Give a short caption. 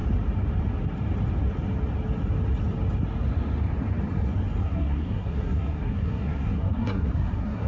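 Electric passenger train heard from inside the carriage, running with a steady low rumble as it pulls away.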